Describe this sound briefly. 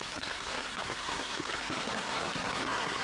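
Heavy rain falling steadily, with many close drops striking the umbrella held overhead.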